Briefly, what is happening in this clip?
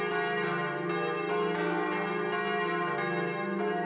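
Swinging church bells ringing together, recorded close up inside the bell tower. Their strokes fall in an uneven, overlapping pattern over a steady, ringing hum.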